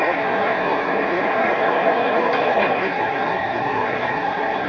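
Polamco TUJ-50M engine lathe running under power: a steady mechanical whir with a few steady gear tones from the headstock. One tone drops out about two and a half seconds in and the running sound eases slightly.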